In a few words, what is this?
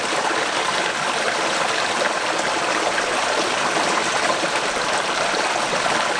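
stream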